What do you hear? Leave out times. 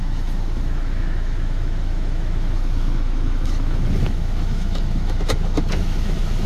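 2012 Hyundai i30 running with a steady low rumble and a few sharp clicks.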